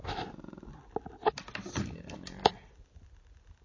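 Handling noise of a stock Baofeng rubber antenna being turned over in the fingers: a handful of sharp clicks and short rustles, the loudest a little before two and a half seconds in.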